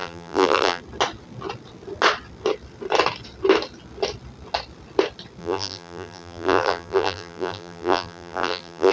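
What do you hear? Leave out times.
A person biting and chewing hard, dry white sticks close to the microphone.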